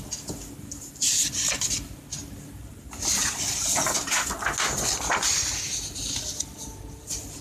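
Paper rustling and crackling as a large sheet is handled and turned to a fresh page, in two bursts with a few sharp clicks in the middle of the second.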